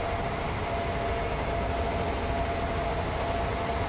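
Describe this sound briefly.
Factory machinery engine running steadily: a loud, constant mechanical drone with a steady hum running through it, starting abruptly.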